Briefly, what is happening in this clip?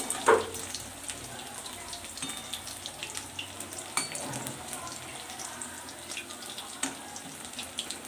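Gram-flour fritters deep-frying in vegetable oil in a steel kadai, a steady sizzle, with a steel spatula clinking and scraping against the pan now and then as the fritters are turned over.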